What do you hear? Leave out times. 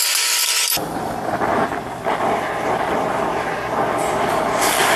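Oxy-acetylene cutting torch burning through a rusty, mill-scaled steel I-beam flange.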